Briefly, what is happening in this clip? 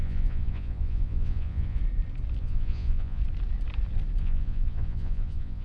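Wind rumbling over the microphone of a camera on a mountain bike riding a dirt trail, steady throughout, with scattered sharp clicks and rattles from the bike and tyres going over the ground.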